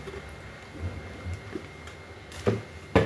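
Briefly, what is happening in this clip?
Coconut water from a young coconut draining into a plastic pitcher.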